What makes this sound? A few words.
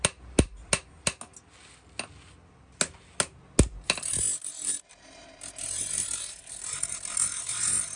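hammer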